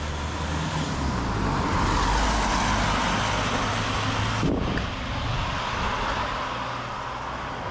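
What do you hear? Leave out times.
Two cars driving past one after the other, their engines and tyres rising and fading.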